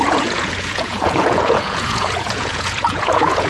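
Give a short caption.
Kayak paddle strokes: the blade dips and splashes on each stroke.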